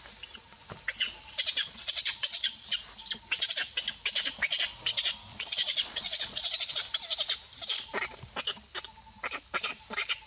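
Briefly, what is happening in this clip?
A steady, loud, high buzzing chorus of insects, with frequent light crackles of dry leaves and twigs as a baby macaque moves about on the leaf litter.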